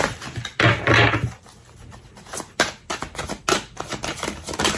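A deck of tarot cards being shuffled by hand: a run of irregular short snaps and taps of cards against each other, as a clarifier card is sought.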